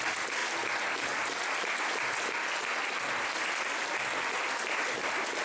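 Theatre audience applauding steadily, many hands clapping at once.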